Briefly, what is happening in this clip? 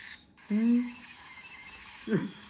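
Lenovo ThinkPad laptop's speakers putting out a harsh, scream-like hissing glitch noise that cuts in and out abruptly several times. It is an audio-output fault while the machine hangs under full CPU and disk load, not a fan or drive noise: muting the sound makes it go away.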